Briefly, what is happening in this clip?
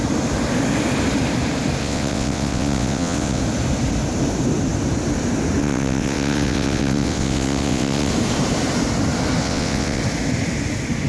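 Ocean surf breaking and washing up a sandy beach, a steady rushing wash that swells and eases, with wind buffeting the microphone.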